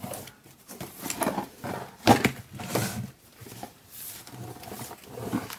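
Irregular knocks, clicks and rustling as a woven box's lid is opened and a clear plastic tray of bagged paper embellishments is handled; the sharpest knock comes about two and a half seconds in.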